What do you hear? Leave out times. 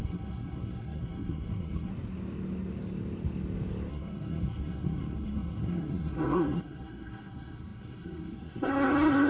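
Covered hopper cars of a freight train rolling past with a steady low rumble.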